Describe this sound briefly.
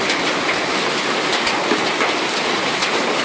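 Hailstorm: hailstones falling heavily, a dense, steady clatter of countless small hits on the ground and the farm buildings.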